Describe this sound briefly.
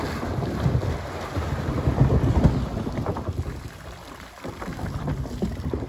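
Fountain water splashing and running into a shallow basin, mixed with wind rumbling on the microphone.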